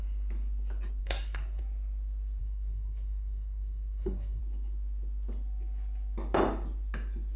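Four sharp knocks and clatters of a wood chisel and softwood pieces on a workbench as the notch of a halving joint is cleaned out and the joint is test-fitted, the loudest about six seconds in. A steady low hum runs underneath.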